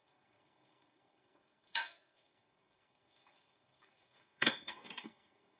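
Stainless steel stand-mixer bowl being handled: a sharp metallic knock with a brief ring about one and a half seconds in, then a short clatter of several knocks and scraping against the bowl about three seconds later.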